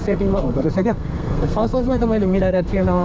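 A person's voice talking over the steady noise of a motorcycle being ridden along a road.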